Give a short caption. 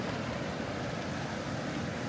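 Floodwater rushing steadily over an embankment.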